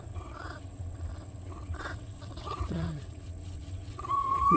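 Long-tailed macaque calling: a few faint short calls, then near the end a loud squeal that holds one pitch for about half a second and then sweeps sharply upward.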